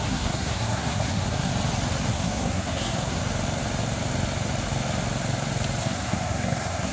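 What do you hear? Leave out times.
Steady outdoor ambience at a city beach: a continuous low rumble under an even hiss, with no distinct events standing out.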